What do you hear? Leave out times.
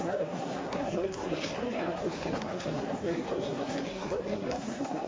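Many people talking at once in a lecture hall: a steady crowd chatter with no single voice standing out.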